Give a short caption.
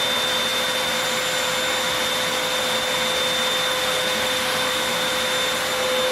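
Household vacuum cleaner running steadily.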